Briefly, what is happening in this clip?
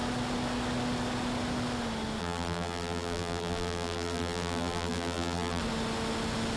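Parkzone Sport Cub RC airplane's electric motor and propeller running steadily in flight, close up from the onboard camera over a hiss of rushing air.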